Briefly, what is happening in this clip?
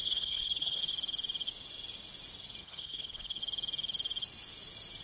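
Night chorus of insects: steady, high-pitched trilling in several layers that keeps going throughout.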